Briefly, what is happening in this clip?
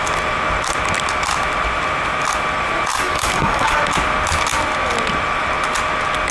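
Plastic layers of a 3x3 Rubik's cube clicking as they are twisted in quick, irregular runs of turns, while a PLL last-layer algorithm is worked through.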